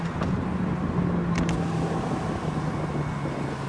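A car idling, a steady low hum and rumble, with a few faint clicks about half a second and one and a half seconds in.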